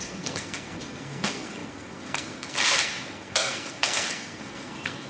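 Handling noise of shadow puppets and their rods behind the screen: scattered light clicks and knocks, a loud rustle about two and a half seconds in, then two sharp knocks a half-second apart.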